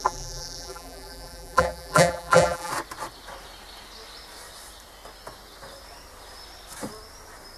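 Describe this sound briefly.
Hammer blows on wooden boards, most likely driving nails: a few blows.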